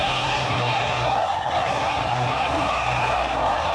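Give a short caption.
Electric fillet knife running steadily with a motor hum and a high whine as its blades saw through a crappie.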